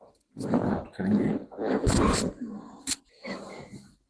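A woman groans and breathes hard through a side-lying chiropractic adjustment of the lower back, the loudest burst about two seconds in. A single sharp click follows about a second later.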